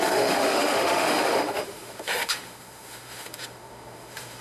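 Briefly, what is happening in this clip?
Electric sewing machine stitching a quarter-inch seam along a folded fabric tie.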